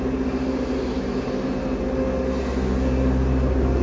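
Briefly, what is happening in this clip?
A steady low hum of several held tones.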